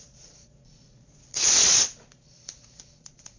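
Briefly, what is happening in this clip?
Metal putty knife scraping dried wood putty on a wooden frame in light scratchy strokes.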